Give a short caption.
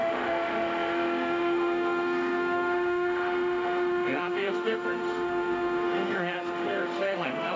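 Two IRL IndyCar V8 engines heard through onboard cameras, screaming at steady high revs on the straight.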